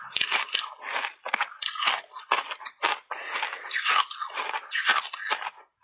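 Mouthfuls of shaved ice mixed with matcha and milk powder being crunched between the teeth: a fast, steady run of crisp crunches, about three a second, with a short pause near the end.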